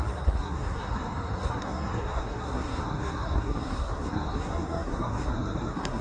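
Outdoor ambience: a steady low rumble, like wind on the microphone or distant traffic, with faint high ticks several times a second and a thin steady high whine.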